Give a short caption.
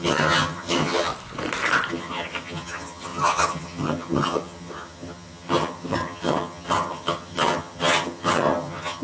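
A dog crunching and gnawing on pork bones.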